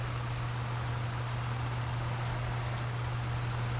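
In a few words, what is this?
incubator fan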